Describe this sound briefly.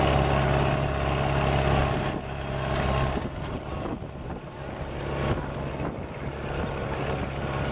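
Farm tractor engine running steadily as the tractor drives along.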